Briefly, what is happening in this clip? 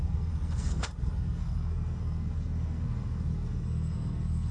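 Inside a 2016 Blue Bird Vision school bus under way: a steady low engine drone.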